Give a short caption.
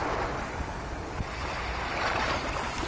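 Small waves washing in on the shore in slow swells.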